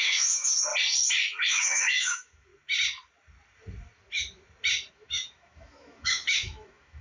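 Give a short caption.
Recorded bird calls for trapping played loudly through an HP6000 horn tweeter (long-funnel treble horn speaker) on a small amplifier.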